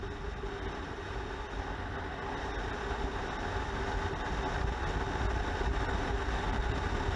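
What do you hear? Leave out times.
Motorcycle riding at steady road speed: a constant engine drone mixed with a heavy rush of wind and road noise.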